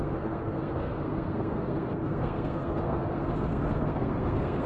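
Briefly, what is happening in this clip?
Triumph America's 865cc parallel-twin engine pulling away hard from a stop, its pitch rising through first gear.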